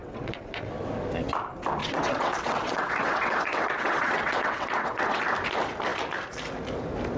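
Applause from a small group, starting about one and a half seconds in and dying away after about six seconds. A few sharp clicks come just before it.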